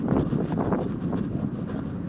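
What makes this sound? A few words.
car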